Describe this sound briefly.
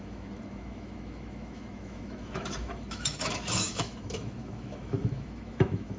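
Kitchen handling sounds at a stovetop: a bowl, a wooden cutting board and utensils knocking and scraping in irregular clatters, some of them sharp, over a steady low hum.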